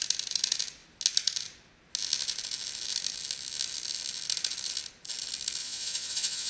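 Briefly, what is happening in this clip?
Electric arc welding on steel: the arc crackles and sputters steadily as a bead is laid.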